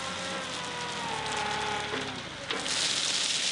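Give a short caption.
Compact diesel tractor working its front loader under load.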